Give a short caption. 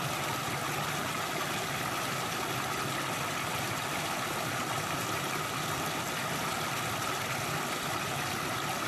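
A small rocky creek running in a little waterfall: steady splashing and rushing of water.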